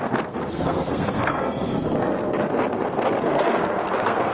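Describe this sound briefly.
Electric ducted fan of a small RC F-18 jet whining in flight.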